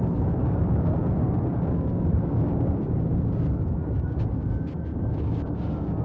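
Police cruiser's engine and tyre noise at high speed, heard inside the cabin as a loud, steady rumble. A faint siren tone slowly rises and falls over it, and a few sharp clicks come about four to five seconds in.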